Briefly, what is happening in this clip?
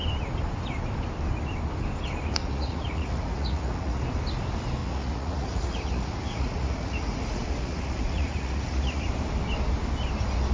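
Songbirds chirping: many short, high calls, one after another, over a steady low background rumble.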